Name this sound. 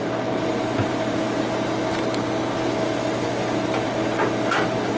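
screw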